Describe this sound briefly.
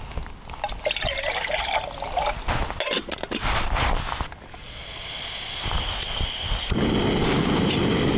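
Gas canister camping stove: knocks and clatter of the pot and stove being handled.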